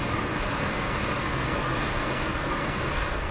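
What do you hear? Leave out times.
Cabin noise of a Boeing 777-300ER taxiing, heard from a window seat over the wing: the steady rumble of its GE90 engines at taxi power and the gear rolling over the taxiway.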